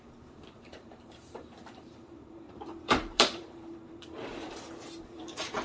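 Handling noises with the vacuum switched off: two sharp clicks about a third of a second apart roughly three seconds in, then short rustling, over a faint steady hum.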